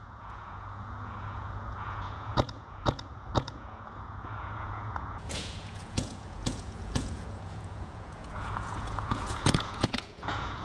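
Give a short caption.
Paintball markers firing.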